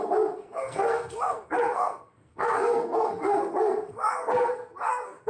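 A dog barking loudly in fast runs of barks, with a short break a little over two seconds in.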